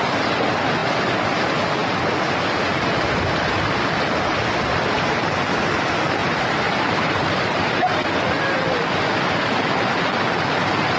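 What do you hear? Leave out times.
Steady rush of muddy floodwater running fast across a road and pouring over its edge, an even continuous water noise.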